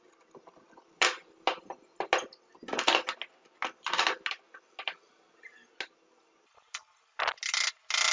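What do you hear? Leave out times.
Scattered clicks and knocks.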